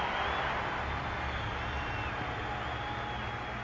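Live audience applauding and cheering, with a few whistles, slowly dying down.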